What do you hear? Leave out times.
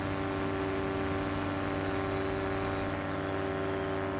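Paramotor's two-stroke engine and propeller running at steady cruise throttle in flight: one constant engine note with many overtones, its pitch holding nearly level.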